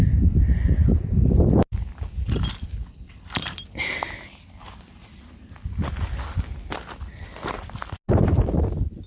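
Footsteps walking over rocky, gravelly desert ground, with wind buffeting the microphone in a low rumble at the start and near the end.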